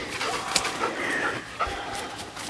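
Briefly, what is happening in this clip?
Belgian Shepherd Groenendael panting and sniffing as it searches through garden plants, with irregular footfalls and rustling.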